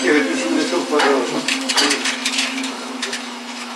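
Spoons and cutlery clinking on small plates during a meal, with two sharper clinks about one and two seconds in, over quiet voices and a steady low hum.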